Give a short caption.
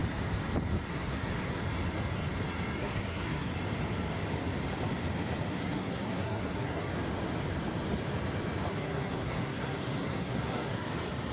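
Freight train headed by an E189 electric locomotive and a De520 diesel locomotive accelerating away.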